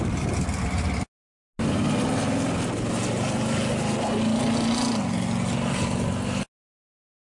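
Supercharged V8 of a purple pro street second-generation Chevrolet Camaro running. A low rumble is broken by a brief gap in the sound about a second in. The engine then comes back with a higher steady note as the car drives off, and that note drops in pitch about four and a half seconds in. The sound cuts off suddenly about six and a half seconds in.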